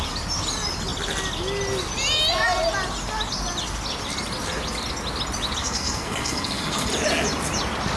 In a forest, birds singing, sheep bleat and kids have fun.
Ottignies-Louvain-la-Neuve, Belgium